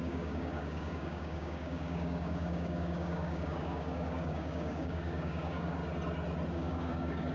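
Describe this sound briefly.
Toro Groundsmaster 3280-D ride-on mower's diesel engine running steadily under load while the cutting deck mows long grass.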